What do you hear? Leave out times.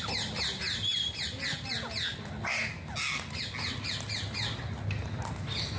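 A flock of parakeets squawking.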